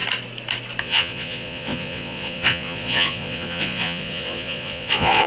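Scattered light plastic clicks and taps from handling a tablet and a mini USB keyboard, with a louder clatter about four and a half seconds in, over a faint steady hum.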